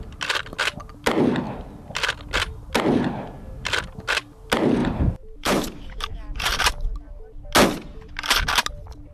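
Kel-Tec KSG 12-gauge pump-action shotgun fired repeatedly, a shot about every two seconds, with the pump's clack-clack racking between shots. The first four shots, fired without a muzzle brake, are each followed by a long rolling echo. The last three are fired with the Howitzer70 muzzle brake fitted.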